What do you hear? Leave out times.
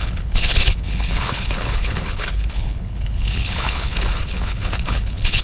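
Hand crushing and rubbing chunks of reformed gym chalk and cornstarch in a fine mesh sieve: a continuous gritty crunching and crumbling as the lumps break and the powder is pressed through the mesh.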